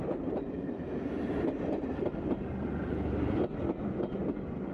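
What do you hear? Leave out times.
SR Battle of Britain class steam locomotive 34053 Sir Keith Park running past at the head of a train of coaches. The sound swells as it approaches.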